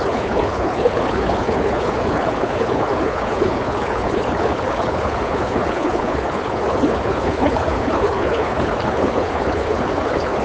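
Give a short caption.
Forest stream running, a steady rush of water.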